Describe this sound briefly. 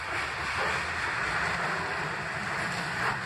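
Freight train of covered hopper wagons passing close by: a steady rush and rumble of wagon wheels on the rails.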